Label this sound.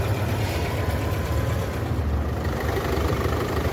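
car engine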